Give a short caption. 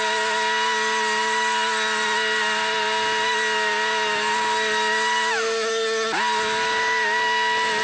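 Lawn mower engine running steadily at high revs.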